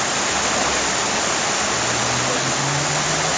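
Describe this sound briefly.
A tiered ornamental fountain runs steadily: water sheets off its upper bowl and spouts from sculpted figures, splashing into the basin below in a continuous rush.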